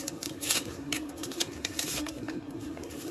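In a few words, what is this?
paper packet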